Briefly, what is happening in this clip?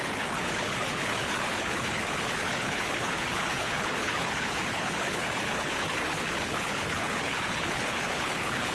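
Steady rush of airflow and engine noise from a light aircraft in cruise at about 160 knots, picked up by a camera mounted outside on top of the fuselage. It holds even and unchanging throughout, with no distinct engine tone standing out.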